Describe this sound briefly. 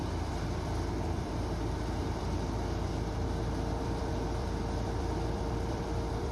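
Large tractor-driven wheat thresher running steadily under load as wheat straw is fed in, together with the MF 260 tractor's diesel engine driving it: a loud, continuous mechanical drone with a low hum and a steady whine.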